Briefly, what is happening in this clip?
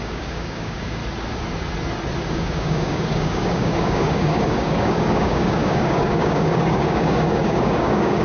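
Kawasaki R68A subway train pulling out of the station.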